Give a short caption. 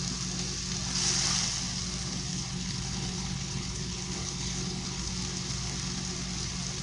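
Lamb tenderloin frying in curry-seasoned oil in a stainless steel pan: a steady sizzle that swells now and then as the meat is turned, with occasional sharp clinks of a metal fork against the pan.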